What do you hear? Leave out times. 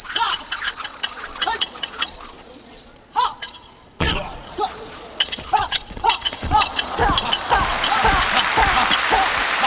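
Martial-arts stage fight: short shouted yells from the performers, with thuds as bodies land and fall on the wooden stage floor.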